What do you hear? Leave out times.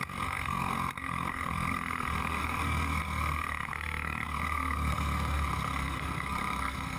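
Onboard sound of a Briggs & Stratton Raptor racing-kart engine running at speed, its pitch swelling and easing slightly as the kart goes round the oval.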